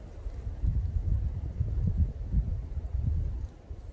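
Wind buffeting the microphone outdoors: a low, uneven rumble that swells about half a second in and drops away just before the end.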